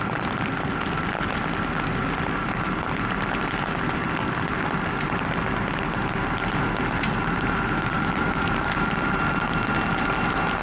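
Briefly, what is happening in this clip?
Steady rain pattering with scattered close drops, over the low running of an approaching CSX GP30R diesel locomotive.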